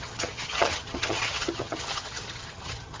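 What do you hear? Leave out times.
Irregular fabric rustling and small handling clicks as a miniature cloth jacket is worked onto a 1/6 scale action figure, over a low steady hum.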